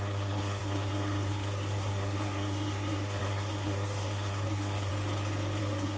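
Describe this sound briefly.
Oil-burner ignition transformer humming steadily while it powers the glow discharge in a homemade CO2 laser tube, a deep electrical hum with overtones.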